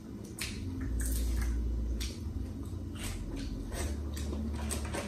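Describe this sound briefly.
Boiled crawfish being cracked and peeled by hand, with wet squishing and chewing: irregular small shell crackles and clicks.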